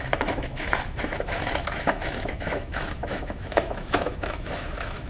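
Scissors cutting paper: an irregular run of small snips with faint paper rustling.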